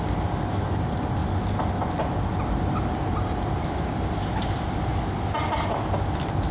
Binckhorst Den Haag, Netherlands - Chickens & Pigeons
Wild chickens live in the industrial area of the Binckhorst, Den Haag. Here they hang out on the street with some pigeons.
Zoom HnN Spatial Audio (Binaural decode)